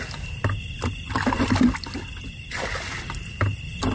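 Hands groping and splashing in shallow muddy water while feeling for fish: a few irregular wet slaps and squelches, the loudest a little under two seconds in. A steady high-pitched trill runs behind throughout.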